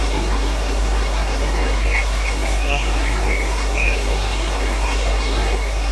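Birds chirping in short, scattered calls over a steady hiss of rural background noise.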